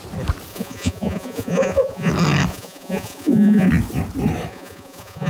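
A pig grunting close to the microphone in several short bursts, the loudest about three seconds in.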